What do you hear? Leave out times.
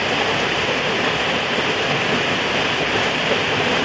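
Steady, even background hiss with no distinct sounds standing out.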